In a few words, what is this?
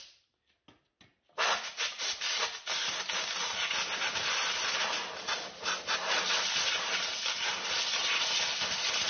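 air blowgun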